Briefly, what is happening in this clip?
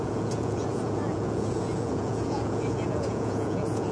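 Airliner cabin noise in flight: a steady drone of engines and air, strongest in a low hum.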